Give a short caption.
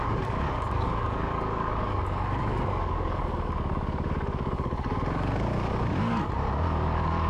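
Honda CRF450RL dirt bike's 450 cc single-cylinder four-stroke engine running steadily as the bike rides along a trail, heard from a camera mounted on the bike.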